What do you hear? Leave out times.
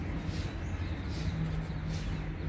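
Outdoor background: a steady low rumble.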